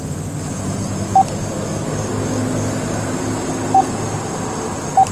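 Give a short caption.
Cordless phone handset keypad beeping as numbers are dialled: five short beeps of the same pitch at uneven intervals, over a low steady hum.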